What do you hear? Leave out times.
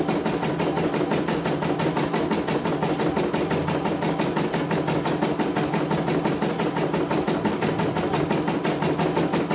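CNY E900 portable computerised embroidery machine stitching a design, its needle going in a fast, steady clatter of stitches.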